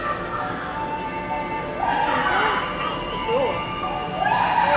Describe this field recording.
Couple quarrel shout, in the MRT platform, Sony ECM-MS907, Sony Hi-MD MZ-RH1